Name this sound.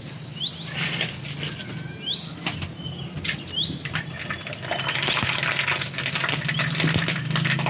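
frying oil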